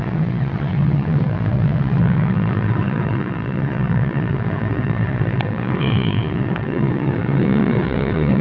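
Wooden toy car's wooden wheels rolling back and forth over a rough floor, a steady low rumble with a couple of light ticks partway through.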